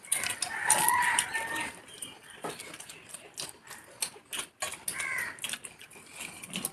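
Eating noises, chewing and lip smacks as rice is eaten by hand, under a bird calling twice. The call is a loud held one of about a second, starting about half a second in, then a shorter one around five seconds in.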